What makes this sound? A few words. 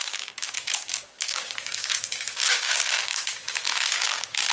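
plastic packaging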